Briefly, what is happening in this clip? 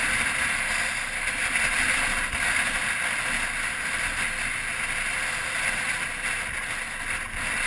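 Motorcycle riding at a steady pace, heard from a camera mounted on the bike: the engine running under a heavy, steady rush of wind noise on the microphone.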